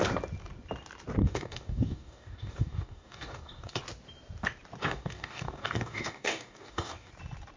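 Footsteps on rocky woodland ground, stones knocking and sticks snapping underfoot in an irregular run of sharp clicks and thuds, with short high chirps in the background.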